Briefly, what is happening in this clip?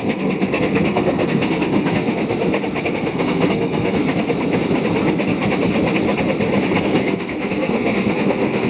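Steam train climbing a bank, heard from an open carriage window: rebuilt Bulleid West Country class Pacific 34046 "Braunton" working up the gradient, with the coaches' wheels running over the rails.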